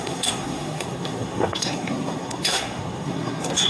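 Scattered light metallic clinks and rattles of hardware cloth and wire mesh being handled and pushed against a rebar armature: a handful of separate short clicks, the loudest about two-thirds of the way in.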